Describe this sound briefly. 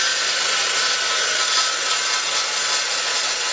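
Bosch GCD 12 JL dry-cut metal saw with a carbide-tipped blade cutting through a flat metal bar: a steady, high-pitched grinding hiss over the motor's whine.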